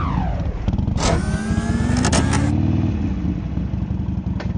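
Harley-Davidson XL 1200 Sportster's V-twin engine idling, with a brief rev a little past two seconds in. Knocks and rustling close to the helmet-mounted microphone come about a second in and again around two and a half seconds.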